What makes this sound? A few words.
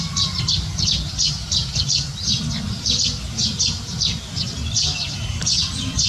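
bird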